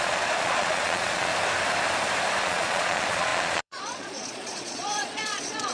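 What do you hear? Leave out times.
Water rushing steadily over a small stone weir on a creek.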